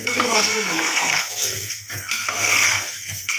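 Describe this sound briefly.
Rice sizzling in hot oil in a large aluminium pot, with a metal spoon scraping and knocking against the pot as it is stirred.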